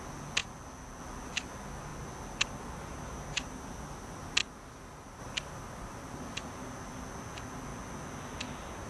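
A clock ticking steadily, once a second, over a low background rumble and a thin, steady high-pitched whine.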